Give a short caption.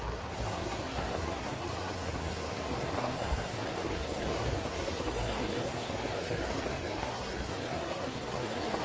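Steady rushing noise of beach surf, with no distinct events standing out.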